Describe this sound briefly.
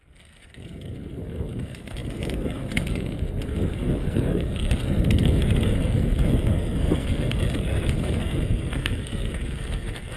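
Mountain bike riding down a dirt singletrack, heard on a bike- or body-mounted camera.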